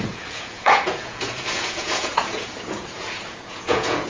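Dinner plates and dishes being handled on a table: one sharp clink about a second in, then lighter knocks and a small clatter near the end.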